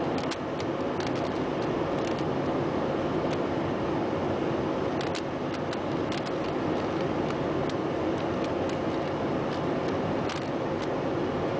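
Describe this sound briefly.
Steady, loud drone of an airliner cabin in flight, from engine and airflow noise, with scattered light plastic clicks of a Rubik's Cube being turned by hand.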